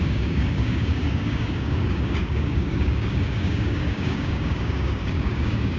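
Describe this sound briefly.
Freight train of covered sliding-wall wagons rolling past close by at steady speed: a loud, steady rumble of wheels on rail.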